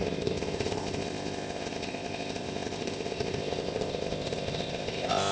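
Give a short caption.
Two-stroke petrol chainsaw sawing through a branch at high revs.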